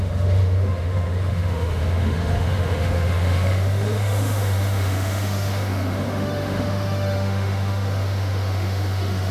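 Heavy vehicle's diesel engine running with a steady low drone, with a brief hiss about four seconds in.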